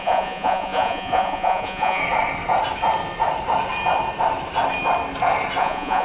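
Sound decoder of an HO-scale Broadway Limited Paragon 3 2-10-4 steam locomotive playing rhythmic exhaust chuffs, about three a second, over a steady hum.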